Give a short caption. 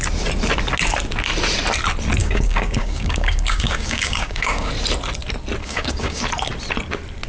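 Close-up eating sounds: chewing and wet mouth smacks over handfuls of saucy egg fried rice and chicken Manchurian, as irregular clicks and squelches, with sticky squishing as a bare hand gathers the rice.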